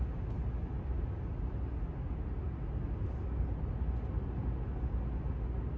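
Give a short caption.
Steady road noise heard inside a moving car's cabin: a low rumble of tyres and engine.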